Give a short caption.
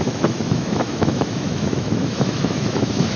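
Rough ocean surf breaking and churning continuously, raised by a distant hurricane, with strong wind buffeting the microphone in frequent crackles.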